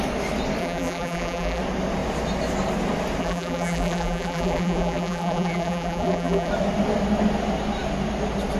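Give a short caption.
Running noise inside a Meijō Line 2000 series subway car underway between stations: a steady rumble of wheels and running gear.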